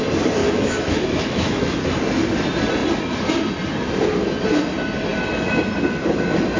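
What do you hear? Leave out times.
Union Pacific mixed freight train's cars rolling steadily past at a grade crossing, their wheels clacking over the rail joints, with faint steady high ringing tones above the rumble.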